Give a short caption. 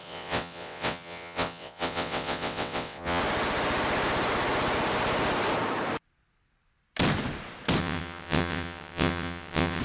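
Gunfire in 4.6x30mm: a quick string of shots.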